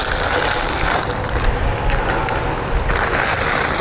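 Gloved hand working tulip bulbs into loose potting soil in a plastic bucket, giving an irregular scratchy noise of soil being pressed and shifted.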